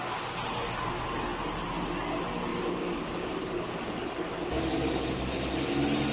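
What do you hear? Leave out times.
Electric and diesel passenger multiple-unit trains running at a station platform.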